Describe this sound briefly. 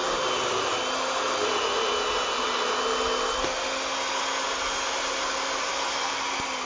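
Electric plunge router with a 1/4-inch bit running steadily at speed.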